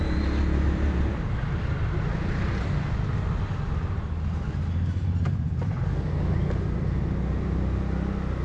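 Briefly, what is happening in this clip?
Yamaha R6 sport bike's inline-four engine with an Akrapovic exhaust, heard from the rider's helmet: the engine note climbs, holds and drops several times as the bike accelerates and eases off, over a rush of wind and road noise.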